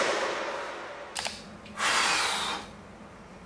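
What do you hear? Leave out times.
Two sudden bursts of hissing noise.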